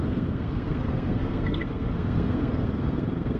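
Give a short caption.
Motorcycle engine running steadily while riding a gravel track, its pitch wavering slightly with the throttle over a constant rumble of road noise.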